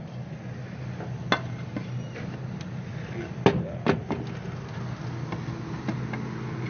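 A few sharp knocks and clicks from a glass window and its frame being handled, the loudest about three and a half seconds in, over a steady low hum.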